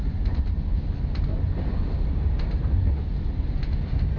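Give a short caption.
Passenger train running along the line, heard from inside the carriage: a steady low rumble with scattered short clicks from the wheels on the track.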